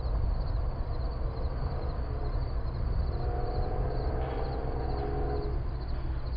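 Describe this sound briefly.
Rural outdoor ambience: a steady low rumble under a continuous high, rapidly pulsing buzz like an insect chorus. Drawn-out animal calls come in three groups.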